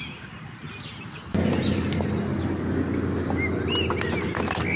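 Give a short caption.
Outdoor ambience: small birds chirping now and then over a steady high insect drone and a low rumble.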